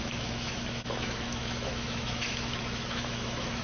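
A steady low hum and hiss from the stove area, with a few faint light knocks as chiles and garlic cloves are set into a pan.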